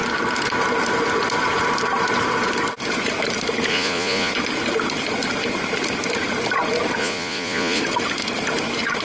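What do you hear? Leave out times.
Underwater sound picked up through a camera's underwater housing: a steady hum of several fixed tones over a faint hiss, with scattered small clicks and crackles.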